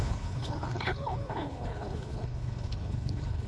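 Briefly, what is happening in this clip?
A small kitten meowing.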